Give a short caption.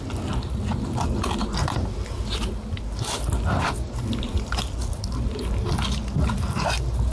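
Mora 711 knife cutting meat and gristle off a pig's head on a wooden cutting board: irregular crunches, scrapes and sharp clicks as the blade works along the bone.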